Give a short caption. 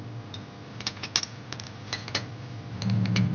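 Irregular metallic clicks and clinks of a hand tool working the T50 Torx bolts on the front driveshaft's transfer-case flange, over a steady low hum.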